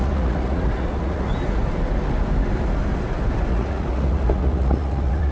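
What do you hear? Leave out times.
1956 Cadillac's V8 engine and road noise heard from inside the cabin as the car is driven.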